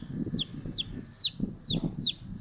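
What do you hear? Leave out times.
Domestic chick peeping over and over.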